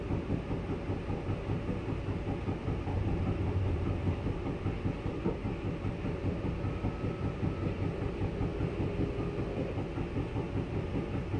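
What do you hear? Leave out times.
Hamburg U-Bahn DT4 metro train running at steady speed, heard from inside the car: a continuous low rumble of wheels on rail with a fast, even pulsing.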